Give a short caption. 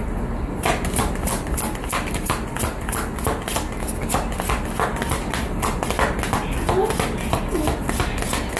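A deck of tarot cards being shuffled by hand.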